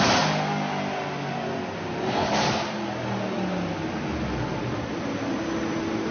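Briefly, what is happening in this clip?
Mercedes-AMG C63's twin-turbo V8 revved on a chassis dyno: quick throttle blips with sharp exhaust cracks.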